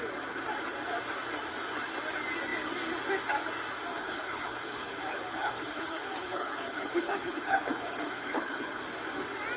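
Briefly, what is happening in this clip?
Indistinct chatter of many people on a busy beach over a steady noise bed.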